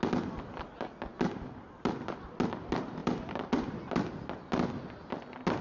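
Starmine fireworks barrage: aerial shells bursting in rapid succession, a sharp bang about three to four times a second.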